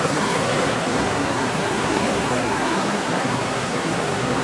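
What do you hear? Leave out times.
Ocean surf breaking and washing in foam around shoreline rocks: a continuous rushing wash that swells gently as waves come in.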